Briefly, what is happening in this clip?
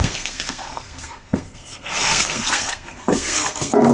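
Plastic parcel wrap and a cardboard box being torn open and handled, rustling and crinkling in irregular bursts with occasional sharp knocks.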